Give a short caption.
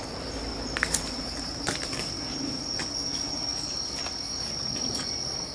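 Insect calling with one steady, unbroken high-pitched trill.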